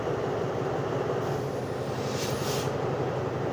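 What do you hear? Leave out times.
Diesel-electric locomotive of the SRT Alsthom AHK class, standing and idling with a steady hum.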